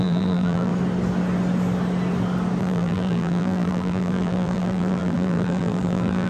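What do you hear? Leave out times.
A steady low hum over a constant rushing noise, unchanging throughout.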